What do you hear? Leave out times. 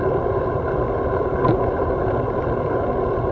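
Wind and road noise on a bike-mounted camera as a road bicycle is ridden on asphalt, slowly getting louder as the speed builds.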